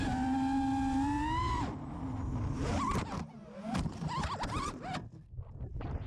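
5-inch FPV racing quadcopter's motors and propellers whining, rising in pitch under steady throttle. The whine then breaks into choppy bursts that rise and fall in pitch as it dives through a tree's branches, and it cuts off suddenly near the end as the quad crashes.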